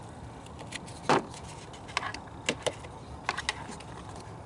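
Plastic wiring-harness clips in a BMW E46 engine bay being pried and unclipped: one sharp snap about a second in, then several lighter clicks and taps.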